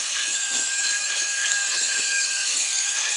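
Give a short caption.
Angle grinder whining as its disc grinds the steel cutting edge of a lawn mower blade, sharpening it; the pitch wavers up and down as the disc is pressed into the steel.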